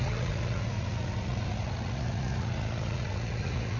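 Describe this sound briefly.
John Deere 5050 E tractor's diesel engine running hard under load in a steady drone, its rear tyres spinning and churning through deep mud and water while towing a stuck New Holland tractor, whose engine runs close behind.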